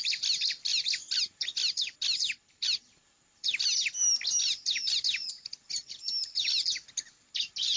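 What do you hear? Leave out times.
Bar-winged prinias (ciblek) singing.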